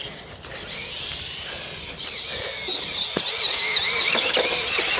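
Toy RC car's electric motor whining as it drives across grass, the pitch wavering up and down with the throttle from about two seconds in, with a few light clicks.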